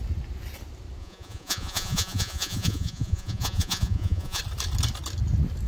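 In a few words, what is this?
barbed wire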